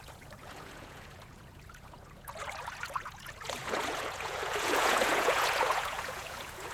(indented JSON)
{
  "title": "Degerhamnsvägen, Degerhamn, Sverige - Small waves stoney beach",
  "date": "2020-09-10 14:18:00",
  "description": "Small waves stoney beach. Recorded with zoom H6 and Rode ntg 3. Øivind Weingaarde.",
  "latitude": "56.36",
  "longitude": "16.41",
  "timezone": "Europe/Stockholm"
}